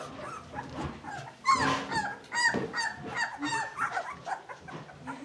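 Young puppies whining: a string of short, high-pitched calls in quick succession, loudest about one and a half seconds in.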